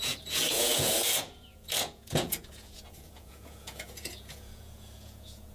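Cordless drill briefly driving a self-drilling screw into a steel panel, a loud burst lasting under a second, followed by two short sharp knocks. A steady low hum runs underneath.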